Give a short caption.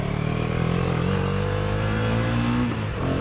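Sport motorcycle engine accelerating through the gears: its pitch climbs and drops back at each shift, several times in a row.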